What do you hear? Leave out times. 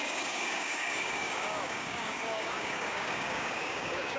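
Boeing 767-300's twin turbofan engines passing low overhead on approach, gear down.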